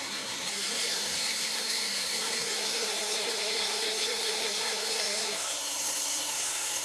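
Homtiky stainless-steel countertop blender running at speed, blending frozen berries into oat milk. Its steady motor whine steps up in pitch about half a second in and shifts again about two-thirds of the way through.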